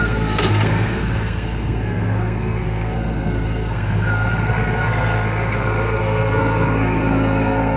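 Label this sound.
excavator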